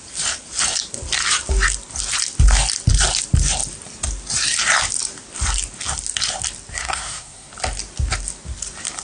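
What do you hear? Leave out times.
Silicone spatula mixing granulated sugar into softened cream cheese in a glass bowl: a long run of irregular squishing, scraping strokes against the glass, with a few dull bumps.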